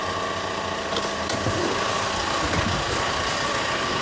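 Volkswagen Crafter van's diesel engine idling steadily, held running by an aftermarket run lock system, with a single sharp click about one and a half seconds in.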